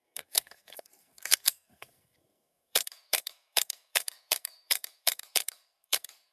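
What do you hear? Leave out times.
Suppressed JP15-22 .22 LR semi-automatic AR rifle with a KG Made RF22 suppressor firing subsonic rounds: many sharp, fairly quiet shots in quick succession at steel plates.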